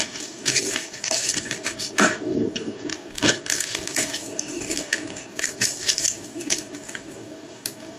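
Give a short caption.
Trading cards in plastic sleeves and rigid toploader holders being handled and stacked: scattered sharp clicks and taps of plastic on plastic and on the table, with soft crinkling of the sleeves.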